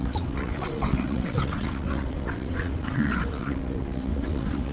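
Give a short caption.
Two Irish Terriers play-wrestling on grass: scuffling with short, scattered dog sounds.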